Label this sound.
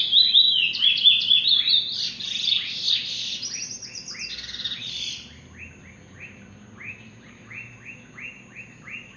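seed finch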